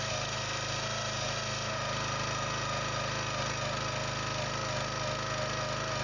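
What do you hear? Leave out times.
The small gas engine of a Huskee 22-ton log splitter running steadily.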